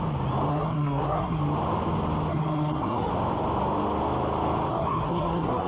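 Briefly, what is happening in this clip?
Classic Chevrolet C10 pickup's engine held at high revs through a burnout, its rear tyres spinning on the pavement.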